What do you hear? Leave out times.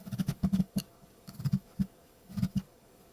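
Kitchen knife sawing through a pumpkin's rind and flesh in short, irregularly spaced strokes, each a dull scrape with small clicks.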